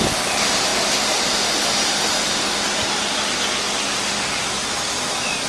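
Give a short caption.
Steady hiss of outdoor background noise.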